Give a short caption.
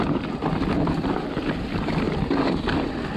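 Mountain bike descending a trail, heard from a GoPro on the rider: wind rushing over the microphone and tyres rumbling over dirt and rocks, with frequent knocks and rattles from the bike.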